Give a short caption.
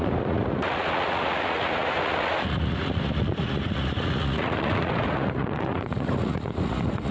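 Wind rushing and buffeting over the microphone of a motorcycle riding at speed on an open road.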